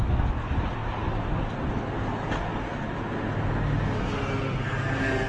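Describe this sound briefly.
Car driving along a road: steady engine hum and road noise.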